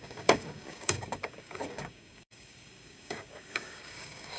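Hard plastic toy parts handled by hand: scattered light clicks and taps as an action figure is pulled from a plastic wall slot and a plastic carbonite-slab piece is pressed into its place.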